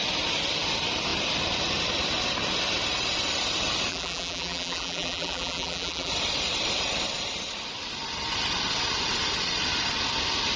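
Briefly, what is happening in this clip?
Large band saw mill running and cutting through trembesi (rain tree) wood, with its stationary engine running alongside, making a loud, steady noise.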